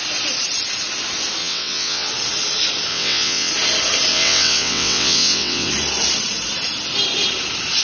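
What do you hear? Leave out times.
High-pressure water blaster spraying a motorcycle chassis to strip it before powder coating: a steady, unbroken hiss of the jet.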